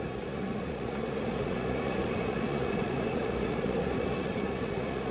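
Douglas A-4 Skyhawk jet in flight, its engine making a steady rushing noise with a faint high whine.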